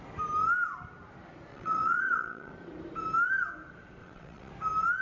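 A bird gives the same whistled call four times, about every one and a half seconds. Each call is a held clear note that rises briefly and then drops away, over a faint steady background hiss.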